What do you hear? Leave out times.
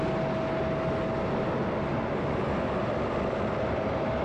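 Doctor helicopter in flight close by.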